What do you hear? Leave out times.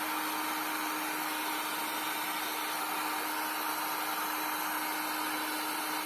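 Electric heat gun running steadily, its fan blowing hot air with a steady hum to shrink clear heat-shrink film around a battery pack.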